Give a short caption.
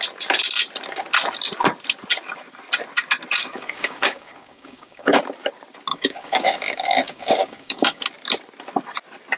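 Irregular clicks, rustles and light scrapes of hands handling insulated wires and pushing their connectors onto a treadmill's motor control board.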